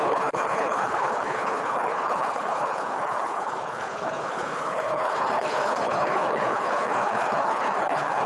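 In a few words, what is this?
road traffic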